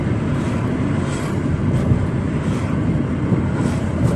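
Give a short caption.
A car driving along a city road, heard from inside the cabin: a steady low rumble of engine and tyre noise.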